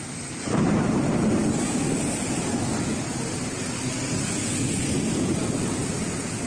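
Thunder breaking suddenly about half a second in and rumbling on, over the steady hiss of heavy rain.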